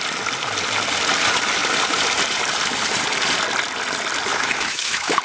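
Water gushing steadily from a pipe spout and splashing into a shallow pool, dipping briefly near the end.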